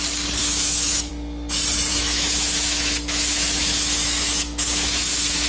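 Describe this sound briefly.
Air-powered Raptor Liner spray gun applying bed-liner coating: a loud, steady hiss of air and spraying coating. It stops and restarts in many short bursts.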